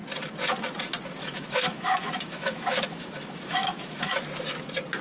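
Wires and the plastic lantern casing being handled: an irregular run of light clicks and taps, a dozen or so, a few with a short ring.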